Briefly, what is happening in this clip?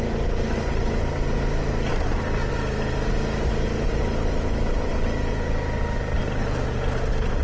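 Suzuki V-Strom 650's V-twin engine running steadily while the motorcycle is ridden along the road, with a steady low rush of wind over the microphone.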